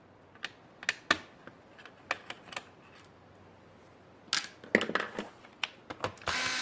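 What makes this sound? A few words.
electric screwdriver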